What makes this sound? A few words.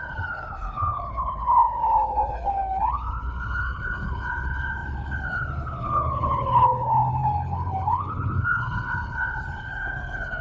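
siren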